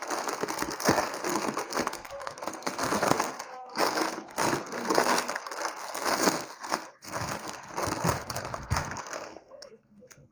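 Metallised plastic Kurkure snack packet crinkling and crackling as it is handled and torn open by hand, stopping about nine and a half seconds in.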